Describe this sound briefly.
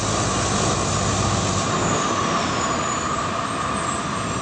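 Street traffic with a Comeng B2-class electric tram running toward the camera on street tracks, amid cars and other road vehicles.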